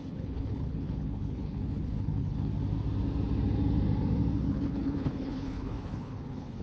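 A motor vehicle driving past: a low rumble that builds, peaks about halfway through and fades away.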